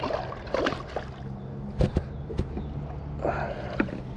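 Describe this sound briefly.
Water splashing and sloshing as a big snook is held by hand at the surface, with a few sharp knocks and a steady low hum underneath.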